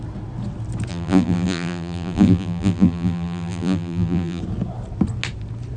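Hand-kneaded homemade slime made of styrofoam melted in nail polish remover with Model Magic clay worked in, squeezed and pulled by the fingers: soft, sticky squishes and small irregular clicks, with one sharper click about five seconds in.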